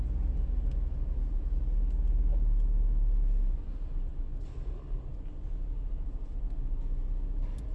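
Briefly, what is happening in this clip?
A car driving at low speed.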